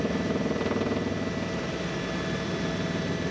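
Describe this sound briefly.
Helicopter running: a steady rotor and turbine noise with a low beating and a few faint, steady whines above it.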